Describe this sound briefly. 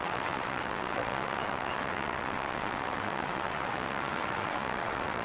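Steady, even rushing noise with no distinct events, like a constant outdoor background roar.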